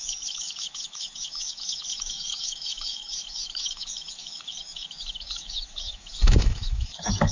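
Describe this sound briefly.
Shrike nestlings begging with dense, rapid high chirps, thinning out to scattered calls in the later part.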